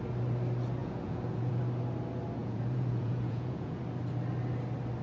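A large engine running steadily: an even low hum with a few faint higher tones above it, unchanging throughout.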